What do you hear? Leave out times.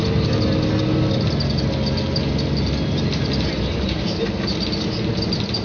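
City bus engine running under way, heard inside the cabin with steady road noise.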